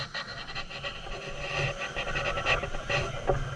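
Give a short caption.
A moving motorbike heard from the rider's camera: wind rushes and rubs over the microphone in uneven gusts, with the engine running low underneath.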